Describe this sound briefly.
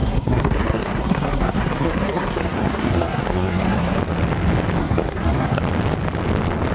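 DJI Phantom quadcopter's motors and propellers giving a steady low buzz, mixed with wind rushing over the microphone.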